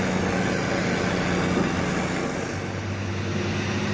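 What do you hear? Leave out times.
Diesel engines of heavy Hino cargo trucks running under load as they crawl up a steep, winding grade: a steady low engine drone whose pitch wavers slightly.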